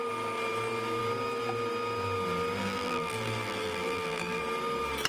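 Electric meat grinder running steadily with a motor whine as it pushes minced meat out through its plate. The sound dips briefly with a click near the end.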